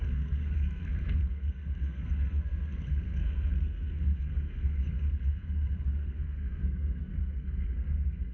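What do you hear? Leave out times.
Steady low rumble of wind and road noise from a car driving on a rain-wet road, picked up by a camera mounted on the hood, with a constant hiss above it.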